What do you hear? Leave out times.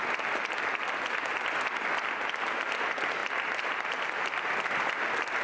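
A faint low hum.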